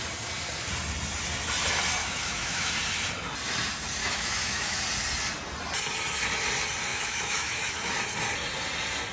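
Cutting torch hissing steadily as it cuts through a pickup's stock exhaust pipe, throwing sparks.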